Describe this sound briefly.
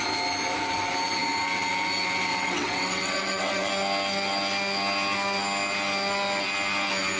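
Electric mixer grinder switched on and running, grinding mustard seeds coarsely in its steel jar. It starts abruptly.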